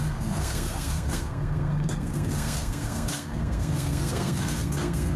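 Thin plastic shopping bags rustling and crinkling as they are handled and rummaged through, in quick irregular crackles, over a steady low hum.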